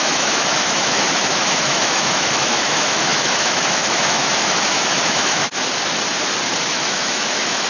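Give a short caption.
Small waterfalls pouring over mossy rock: a steady, loud rush of falling water.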